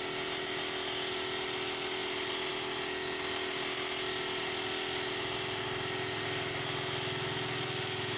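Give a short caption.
Air-fed gravity spray gun hissing steadily as it sprays paint, over the steady hum of the air compressor that feeds it.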